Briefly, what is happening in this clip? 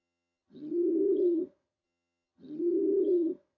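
Pigeon cooing.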